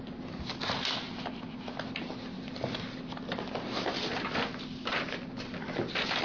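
Loose sheets of paper rustling and crackling as a hand leafs through and lifts a pile of handwriting practice sheets, in short irregular rustles with a steady low hum underneath.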